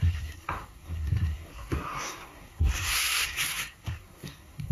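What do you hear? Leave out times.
Foam roller rolling back and forth under the calves on a hard floor.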